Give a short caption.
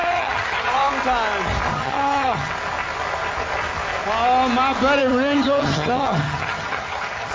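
Audience applauding while a man talks over it through a stage microphone.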